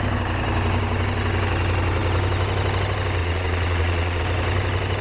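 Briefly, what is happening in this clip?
KTM 1190 Adventure's LC8 V-twin engine idling steadily, with no revs.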